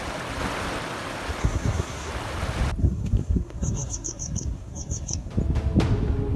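A small rocky mountain stream splashing over stones, cut off sharply about two and a half seconds in. Then wind rumbling on the microphone, with a bird giving two quick runs of high, falling chirps.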